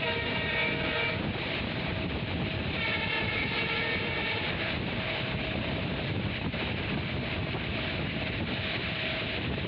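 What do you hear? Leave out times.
Passenger coaches of a diesel-hauled train running at speed, with a continuous rumble of wheels on rails and wind rushing past the open window.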